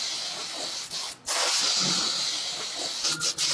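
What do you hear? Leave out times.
Compressed-air gravity-feed spray gun spraying paint onto steel wheel rims.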